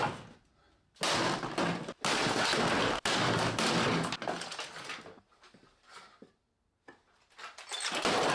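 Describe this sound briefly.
Sledgehammers smashing a sheet-metal furnace apart: loud crashes and clatter of metal and breaking parts in several bursts.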